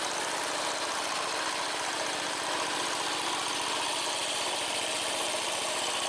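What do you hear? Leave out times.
Single-cylinder diesel engine of a two-wheel walking tractor running steadily as the machine works with its cage wheels through a flooded rice paddy.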